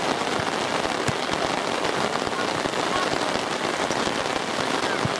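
Steady rain falling, a dense even hiss with many small drop ticks and a few sharper hits.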